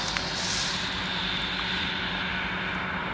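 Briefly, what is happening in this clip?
Diesel locomotives of a Norfolk Southern freight, an EMD SD60E and SD40E, running with a steady low rumble and a held drone.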